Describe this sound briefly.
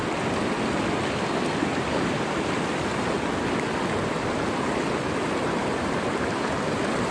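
Steady rush of creek water pouring over a low weir and through the whitewater below it.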